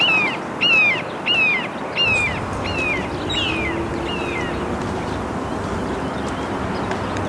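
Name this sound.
bird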